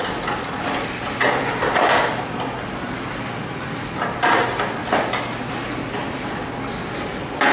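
A handful of sharp knocks and clatters from hands handling a plastic toy birdcage, the loudest about four seconds in and just before the end.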